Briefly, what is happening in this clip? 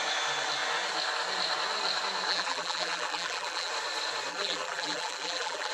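HO-scale model trains running past, a Reading steam locomotive with freight cars among them: a steady whir of motors and wheels on the rails.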